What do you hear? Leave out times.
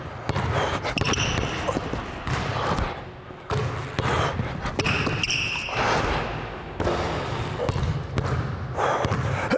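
Basketball dribbled hard on a hardwood gym floor, a run of sharp bounces.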